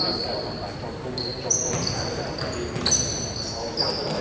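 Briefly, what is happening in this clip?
Basketball game in a gym: sneakers squeak on the hardwood court again and again in short, high chirps, with a few thuds of the ball.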